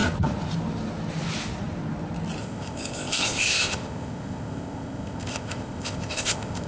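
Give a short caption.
Rhubarb stalks knocking and rubbing on a wooden cutting board.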